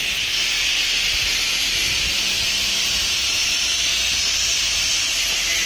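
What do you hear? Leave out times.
A steady, even hiss that begins abruptly.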